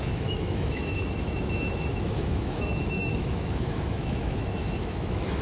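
Steady low rumble of an underground station concourse, with a faint thin high tone that comes and goes and brief high-pitched hisses about one second and five seconds in.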